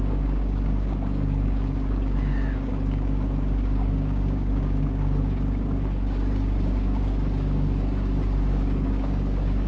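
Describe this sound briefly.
Boat engine running steadily at constant speed, a low even hum, with water rushing past the hull.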